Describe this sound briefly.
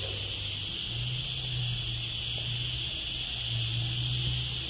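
A steady, high-pitched insect chorus, unbroken throughout, over a low steady hum.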